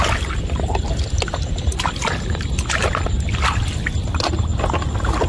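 Shallow muddy water sloshing and splashing in short, irregular bursts as hands dig through the mud and feet wade in the water.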